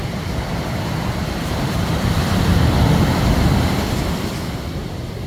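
Ocean surf breaking and washing up a sandy beach as a steady rushing hiss. It swells to its loudest a little past the middle, then eases off.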